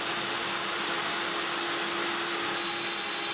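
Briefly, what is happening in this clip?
A CNC router's spindle cutting into a solid-wood board, with its dust extraction running.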